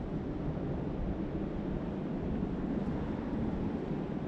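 Ocean surf washing steadily, with wind noise on the microphone.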